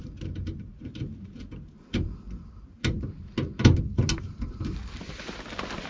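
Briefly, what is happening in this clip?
Handling noise while working on a furnace control board: scattered knocks and clicks of a screwdriver and tools.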